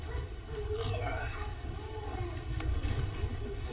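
Low steady rumble of room noise with faint, distant murmured talk and the shuffle of people sitting back down in their chairs.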